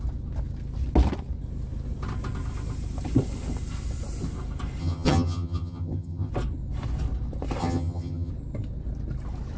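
Clanks and knocks of a trailer strap being unhooked and a loaded fishing kayak being shoved off its trailer into the water, with two sharp knocks about a second in and about five seconds in, and a scraping rush near the end as the hull slides off. A steady low hum runs underneath.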